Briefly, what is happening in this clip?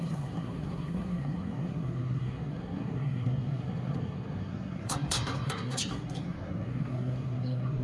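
Lake water sloshing as a person wades and ducks under a dock, over a steady low motor hum.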